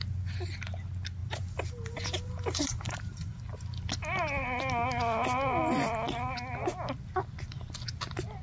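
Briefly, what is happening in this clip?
Newborn puppy suckling at a formula bottle: faint wet sucking clicks.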